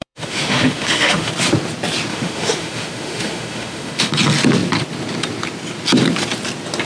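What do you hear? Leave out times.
Leather strips being handled and cut to length on a wooden workbench: scattered scrapes, rustles and light knocks as the lining leather is moved about and a knife slices through it.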